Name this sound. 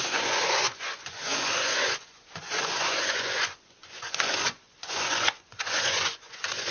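floral foam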